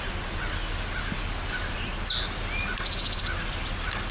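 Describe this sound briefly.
Birds calling and chirping here and there over a steady low rumble.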